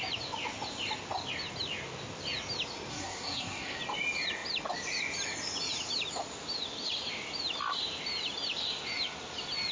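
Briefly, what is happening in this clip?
Young chicken peeping.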